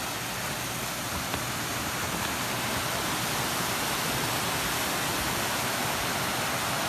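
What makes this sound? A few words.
waterfall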